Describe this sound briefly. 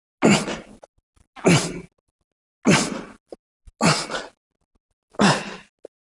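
A man breathing out hard with a short voiced grunt on each rep of barbell bent-over rows.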